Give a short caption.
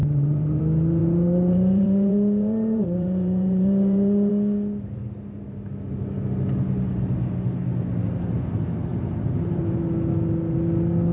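Car engine heard from inside the cabin under hard track driving.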